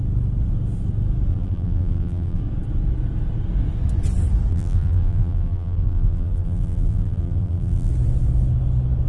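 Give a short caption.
GAZ-A65R52 Next minibus on the move: a steady low engine and road rumble whose pitch drifts a little with speed.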